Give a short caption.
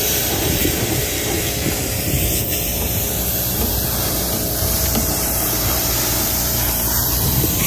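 Pressure washer wand blasting a jet of water onto a fibreglass boat's transom and swim platform: a steady hissing spray over the washer's low motor hum.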